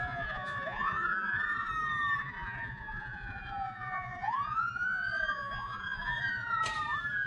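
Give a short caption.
Several police car sirens wailing at once, their overlapping rising and falling tones sweeping up and down out of step with each other.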